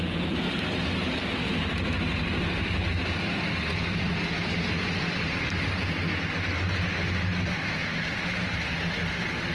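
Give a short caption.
Model train running on a layout's track: a steady rolling noise of wheels on the rails over a low motor hum.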